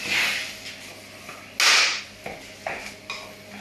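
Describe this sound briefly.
Hammer blows on a metal bar held against the edge of three-layer oak parquet boards, knocking them tight together.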